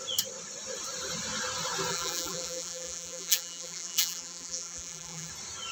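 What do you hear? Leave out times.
Steady insect chirring, likely crickets.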